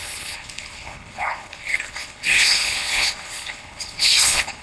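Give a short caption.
A person biting into and chewing hand-rolled sushi wrapped in nori, heard close up: small wet mouth clicks and crackles.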